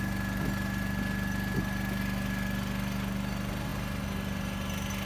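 Small engine of a compact walk-behind work machine running steadily at idle, holding one even pitch, with a couple of faint knocks.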